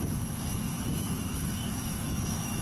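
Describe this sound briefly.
Business jet standing with its turbine running, a steady high-pitched whine over a low rumble, with wind buffeting the microphone.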